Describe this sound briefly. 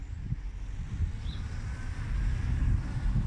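Wind buffeting the microphone in gusts, with a few faint bird chirps.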